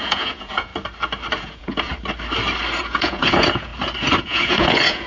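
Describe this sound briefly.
Handling of a cardboard box as it is opened and a small toy steam engine is lifted out of it: cardboard rubbing and scraping against the engine, with clicks.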